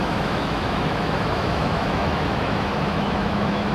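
Steady rumble and hiss of a bus interchange, with a double-decker bus idling at the boarding berth. A low, steady hum comes in about two and a half seconds in.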